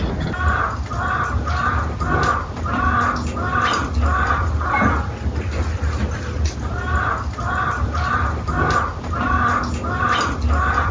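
A bird calling in two runs of about eight evenly spaced notes, roughly two a second, with a short pause between the runs.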